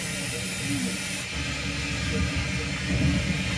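O gauge model steam tank engine and its carriage running along the track, with a steady hiss and a low rumble that grows stronger about a second in.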